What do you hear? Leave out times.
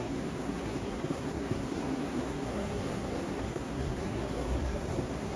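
Mountain waterfall pouring down a rock cliff: a steady, unbroken rush of falling and splashing water.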